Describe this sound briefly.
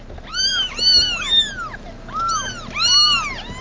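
A litter of newborn kittens, eyes still closed, mewing over and over in thin, high calls that each rise and fall in pitch, several crying at once. They are hungry kittens crying to be fed.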